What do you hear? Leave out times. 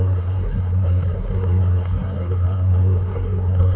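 Small motorboat's engine running under way, a steady low drone with water rushing past the hull.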